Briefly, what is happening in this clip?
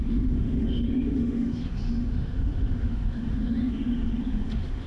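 Electric radio-controlled model aircraft's motor and propeller making a steady drone that swells and fades as the plane passes, with heavy wind rumble on the microphone.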